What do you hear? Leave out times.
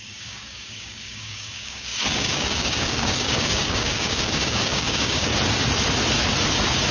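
Aluminium pressure cooker's whistle.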